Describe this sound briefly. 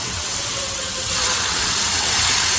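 Dosa batter sizzling on a hot griddle as it is poured and spread in circles with a ladle.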